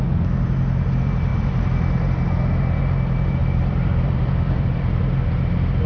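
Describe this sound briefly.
Husqvarna 701 Supermoto's single-cylinder engine running at a steady, unchanging pitch.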